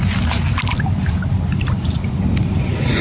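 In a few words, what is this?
ambient noise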